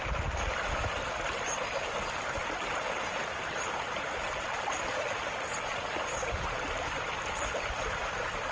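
A small stream running over rocks: a steady rushing and trickling of water.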